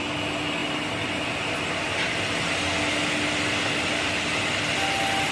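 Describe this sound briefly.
KDT automatic edge banding machine running.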